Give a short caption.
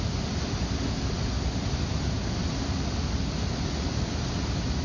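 Very loud, steady rushing noise of data-centre server cooling fans and air handling.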